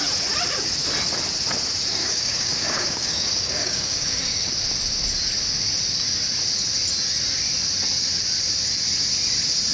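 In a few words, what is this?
insects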